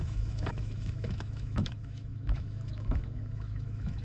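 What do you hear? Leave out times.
Several sharp knocks on a fishing boat's deck.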